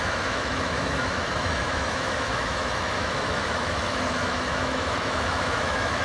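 Diesel engines of two Komatsu crawler dozers running steadily under load as they push dirt.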